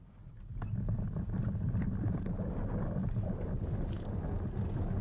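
Wind rumbling on the microphone as a hang glider gathers speed under tow, building up about half a second in and then staying loud and steady, with scattered light clicks and rattles from the glider's rigging.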